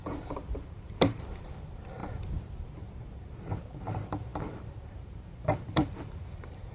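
Long plastic cable ties being cinched and snipped with scissors around a geotextile-wrapped sump basin: scattered sharp plastic clicks and short ratcheting, the loudest snap about a second in and another pair of snaps about five and a half seconds in, with quieter handling noise between.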